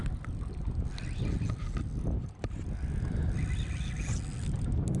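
A fishing reel ratcheting under the load of a heavy fish on the line, over a steady low rumble of wind on the microphone.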